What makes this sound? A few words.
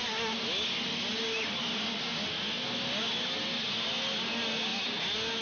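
motorcycle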